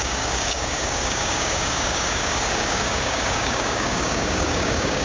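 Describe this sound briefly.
Vacuum truck running steadily.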